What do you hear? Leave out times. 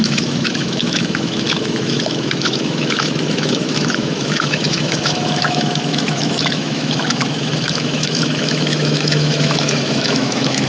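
Wet paddy mud and shallow water sloshing and squelching as a person wades through a flooded rice seedbed and smooths the mud by hand, with many small wet clicks and splats.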